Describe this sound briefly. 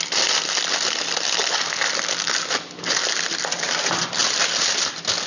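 Aluminium foil being crumpled and folded by hand, a continuous crinkling with a few short breaks.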